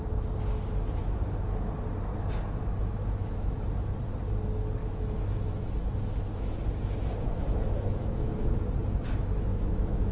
wind gushing through a narrow gap of a sliding door. metal sheet balcony wall bends in the wind. wooden wind chime on the neighbor's balcony. (roland r-07)